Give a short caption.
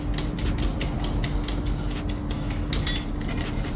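A jack's metal cradle and shaft clicking and clinking at irregular moments as it is set under the rear suspension arm and raised against the new coil spring, over a steady low background hum.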